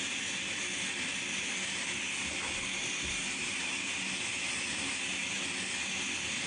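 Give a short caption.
Water running steadily into a bathtub with a constant hiss.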